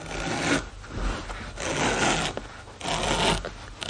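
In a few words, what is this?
carpet tucker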